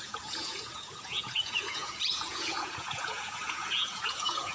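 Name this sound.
river water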